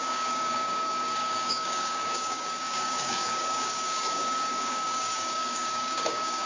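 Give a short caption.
Cordless Numatic tub vacuum running steadily at full suction, a constant whine over a hiss of rushing air, while its floor tool is pushed over laminate. Scattered sharp clicks and rattles come from debris being sucked up the hose.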